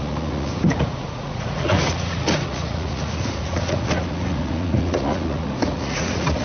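Scattered knocks and taps of hard plastic as a moulded kayak seat is set into the cockpit of a plastic sectional kayak, over a steady low hum.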